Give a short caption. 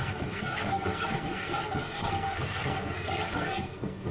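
Metal spatula stirring a thick batter of roasted gram flour and hot ghee in a pan on the stove, scraping against the pan.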